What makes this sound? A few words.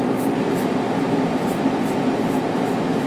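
background hum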